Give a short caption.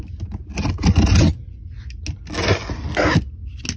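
A utility knife scraping and slicing along the packing tape on a cardboard shipping box, with the tape tearing, in about four loud strokes.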